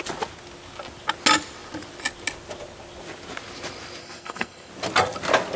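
Scattered knocks and clicks of a steel cant hook being handled and set against a big gum log on a sawmill bed, the sharpest knock about one and a half seconds in and a few more near the end.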